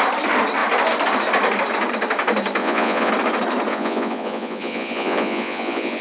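Big Thunder Mountain Railroad mine-train coaster clattering on its track, a fast, rattling run of metallic clacks that eases about five seconds in, when a steady high whine joins.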